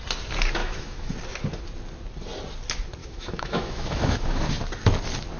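Stiff cardstock cards being handled and pressed flat against a wall by hand: light rustling and scraping with a few soft thuds, the strongest near the end.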